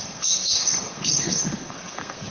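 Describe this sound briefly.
Baby long-tailed macaque screeching in distress, a run of about six short, high-pitched screams.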